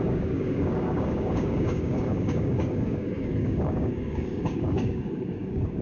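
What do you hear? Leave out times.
Passenger coaches of a PKP Intercity train rolling past on the platform track, the wheels clicking at intervals over rail joints.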